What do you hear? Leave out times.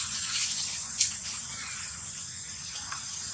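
A steady, high-pitched insect hiss.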